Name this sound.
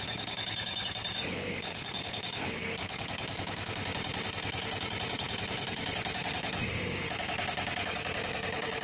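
hydraulic breaker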